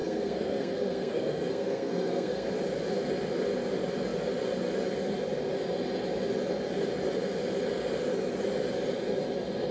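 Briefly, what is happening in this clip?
A forge running with a steady, unchanging noise while knife blades heat in it toward hardening temperature, just short of going non-magnetic before an oil quench.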